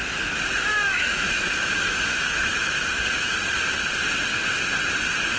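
Steady rushing of a waterfall pouring into a rock pool, with white water churning close by.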